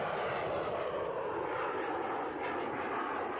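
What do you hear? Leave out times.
Jet aircraft passing overhead: a loud, steady rushing noise with no beat to it, slowly falling in pitch as it goes by.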